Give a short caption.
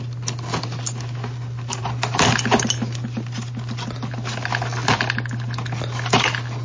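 Cardboard packaging being handled and cut: scattered small clicks, scrapes and rustles of cardboard and a cutting tool.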